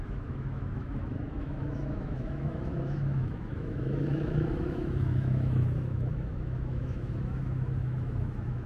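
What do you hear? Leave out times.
City street traffic running steadily.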